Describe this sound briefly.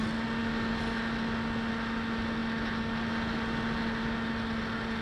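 Electric outrunner motor (D2826-6 2200kv) turning an 8x6 propeller on a Bixler 1.1 foam plane, heard from the onboard camera as a steady whine over rushing air.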